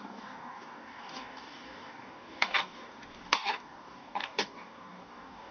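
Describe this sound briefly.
Metal fork clinking against a dish while eating.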